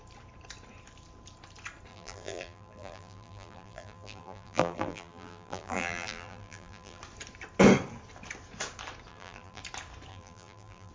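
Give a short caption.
Close-miked eating sounds: jajangmyeon noodles slurped and chewed, with many small clicks and smacks.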